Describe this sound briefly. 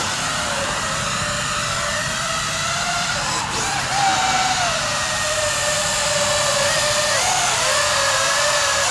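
Small electric motors and propellers of a toy remote-control quadcopter whining steadily in flight. The pitch wavers up and down as the throttle changes while it manoeuvres.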